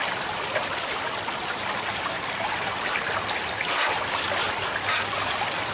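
Steady trickle of a creek, with a few short, sharp scrapes of a knife blade shaving curls off a wooden stick, the loudest about three and a half seconds in and a second about a second later.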